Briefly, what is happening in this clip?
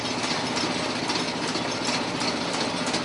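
Small upright gas engine of a 1914 Maytag washing machine running steadily, with a rapid, even clatter as it drives the washer.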